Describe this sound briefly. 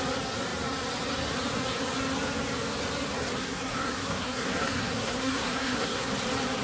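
Honeybees buzzing at the hive entrance: a faint, steady hum from many bees flying in and out. Now and then a single bee passes close.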